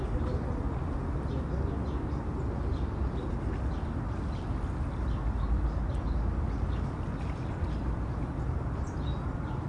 Dnieper river, Dnipro, Ukraine - Dnieper river [Dnipro]
Dnipropetrovsk Oblast, Ukraine, 26 May 2017